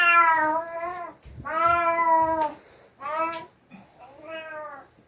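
A cat meowing four times: two long drawn-out calls followed by two shorter, quieter ones.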